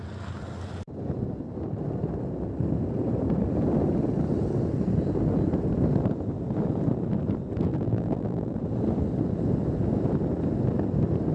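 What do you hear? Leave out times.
Wind buffeting the microphone of a riding motor scooter, over the scooter's engine and road noise.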